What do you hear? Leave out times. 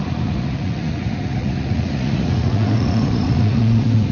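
Road traffic driving past close by: car and minibus engines and tyre noise.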